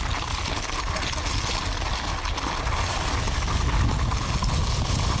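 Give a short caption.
Mountain bike descending loose rocky gravel, heard through an action camera: a steady rush of wind on the microphone with the tyres crunching over stones and the bike rattling.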